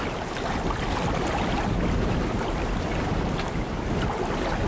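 Soft ambient wash of river water and wind, a steady low noise with a few faint small splashes.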